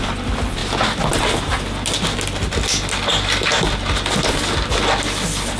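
Stiff printed cardboard panels being handled and folded, their tabs pushed into place: irregular rustles, scrapes and crisp taps, busiest in the middle.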